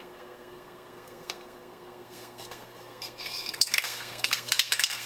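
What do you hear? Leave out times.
A few light knocks as the taped frame of hydro-dip film is settled onto the water in a plastic tub.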